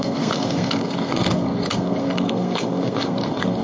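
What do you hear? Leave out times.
A cat chewing a raw day-old chick.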